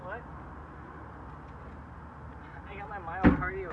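A single loud thump about three and a half seconds in, with a short burst of voice around it, over low steady background noise.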